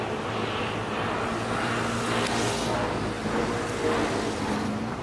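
Boom crane's engine running steadily under load as it hoists a long wooden river boat, over a steady rushing noise, with a light click about two seconds in.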